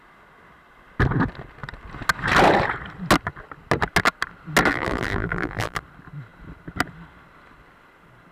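Whitewater rapids rushing steadily, with a run of loud knocks and thumps against the body-worn camera starting about half a second in and lasting some six seconds.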